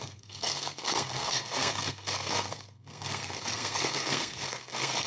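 Thin clear plastic packaging crinkling and crackling in the hands as it is handled and opened. The sound comes in a continuous run of crackles with a short break a little past halfway.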